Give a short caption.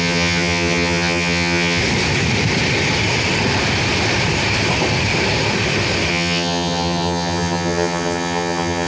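Indian Railways passenger train running at speed, heard from a coach window: a steady rumble of wheels on rails with rushing wind.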